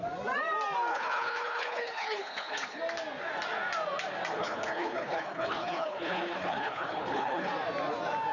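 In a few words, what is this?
crowd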